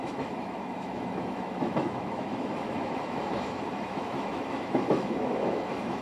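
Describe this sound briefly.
Interior running noise of an old-type SuHaFu 42 passenger coach under way: a steady rumble of wheels on rail with occasional knocks over rail joints.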